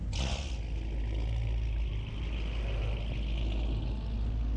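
Cars moving in a slow convoy: a steady low engine and road rumble, with a brief rush of hiss near the start and a higher hiss that fades out partway through.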